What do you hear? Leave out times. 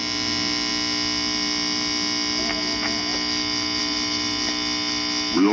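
Steady mains hum and buzz from an ungrounded turntable and workbench amplifier, a ground-loop hum under the record's playback, with a few faint clicks.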